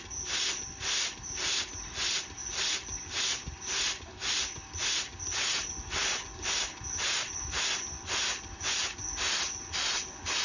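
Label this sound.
spray bottle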